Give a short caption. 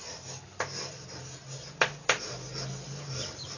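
Chalk writing on a blackboard: faint scratching of the strokes, with about five sharp taps as the chalk strikes the board.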